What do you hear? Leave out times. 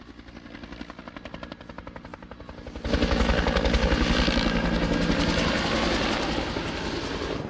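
Helicopter rotor blades chopping in a fast, even beat.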